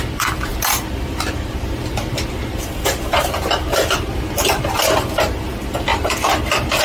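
Kitchen utensils and dishes clinking and knocking at irregular intervals, with busier runs of clinks around the middle and near the end.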